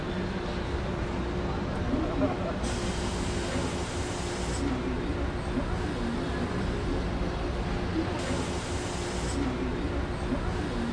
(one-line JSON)
{"title": "Cl., Bogotá, Colombia - Laundry, Gilmar Neighborhood", "date": "2021-05-24 03:00:00", "description": "moderately noisy soundscape. This neighborhood of the city is busy and there is a great variety of stores, the sound of the steam machine of the laundry is very outstanding, there is the presence of some cars, and children's voices.", "latitude": "4.74", "longitude": "-74.06", "altitude": "2560", "timezone": "America/Bogota"}